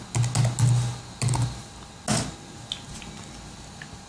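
Keys tapped on a computer keyboard, typing a password at a login prompt: about six quick keystrokes, then one louder click a little past halfway.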